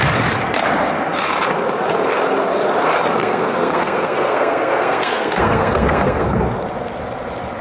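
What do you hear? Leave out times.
Skateboard wheels rolling steadily on a smooth concrete floor, with several sharp board clacks and landing thuds spread through the run as tricks are popped and landed in a line.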